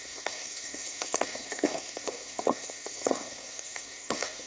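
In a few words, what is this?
clicks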